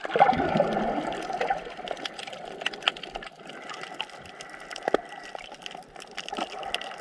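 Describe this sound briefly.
Underwater sound of a coral reef recorded while snorkeling: a steady muffled wash of moving water, sprinkled with many small clicks and crackles.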